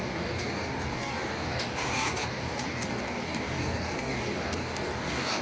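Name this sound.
background noise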